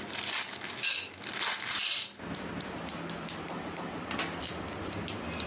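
Plastic building-brick parts of a brick-built typewriter model being handled. There are about two seconds of dense plastic rustling and clattering, then a run of separate light plastic clicks, a few a second.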